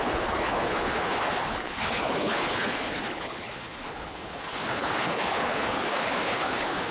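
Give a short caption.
Small waves breaking and washing up over a sandy beach.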